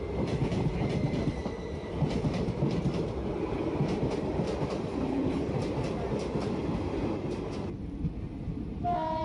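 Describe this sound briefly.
Passenger train running at speed, its wheels clicking steadily over the rail joints over a constant rumble.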